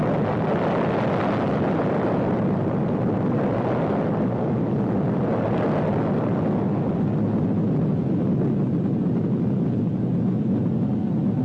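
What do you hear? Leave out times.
Loud, continuous rumbling noise from the soundtrack for the atomic test blast.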